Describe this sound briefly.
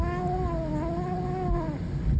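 Savannah kitten growling.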